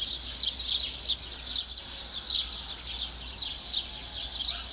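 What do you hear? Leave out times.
Dense, steady chorus of birds chirping rapidly at a high pitch, over a faint low hum.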